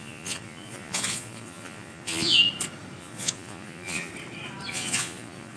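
A bird gives a short falling call about two seconds in, the loudest sound, with fainter calls a couple of seconds later, over a steady low background and scattered sharp clicks.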